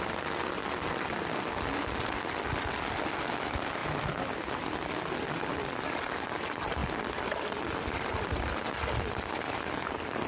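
Steady rain falling: an even hiss with a dense crackle of individual drops striking close by.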